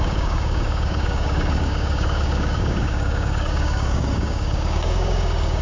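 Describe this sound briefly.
BMW R18's big boxer-twin engine running steadily at low speed while the motorcycle is ridden.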